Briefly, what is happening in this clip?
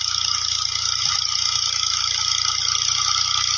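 Fiat farm tractor's diesel engine running under load, with a rattle, heard at a distance.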